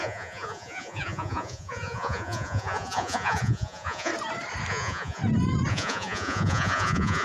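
A flock of aseel chickens clucking and calling, many short calls overlapping, with one longer held call near the end. Low thumps come in during the second half.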